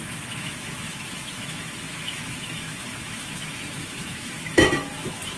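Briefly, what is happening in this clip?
Food frying in a hot oiled pan, a steady sizzle, with four sharp knocks of cookware.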